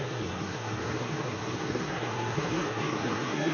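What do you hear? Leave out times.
Steady rush of large surf breaking on the shore.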